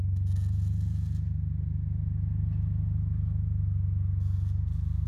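Subaru BRZ's 2.0-litre flat-four boxer engine idling through a newly fitted Invidia N1 cat-back exhaust: a steady, low exhaust note with no revving.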